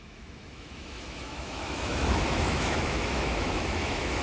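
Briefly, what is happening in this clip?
Shinkansen bullet train passing at high speed close below, a rushing roar of wind and running noise.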